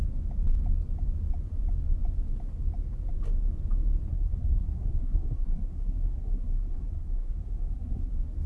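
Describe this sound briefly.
Car driving slowly, heard from inside the cabin: a steady low rumble of engine and tyres.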